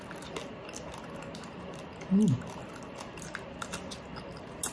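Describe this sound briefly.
Close-miked eating of baked crispy pata (pork knuckle) torn off by hand: irregular chewing, biting and crunching with wet mouth clicks and smacks.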